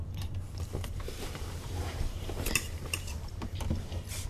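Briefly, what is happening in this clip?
Metal forks clinking and scraping against plates in irregular short clicks as spaghetti is twirled and eaten, over a steady low hum.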